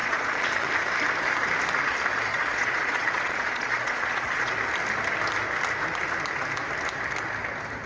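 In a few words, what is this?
applause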